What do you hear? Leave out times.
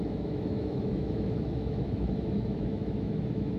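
Steady mechanical rumble of car wash machinery, with a constant mid-pitched hum.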